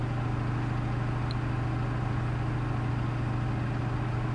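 Steady low electrical hum of a running kitchen appliance, even and unchanging, with a faint hiss above it.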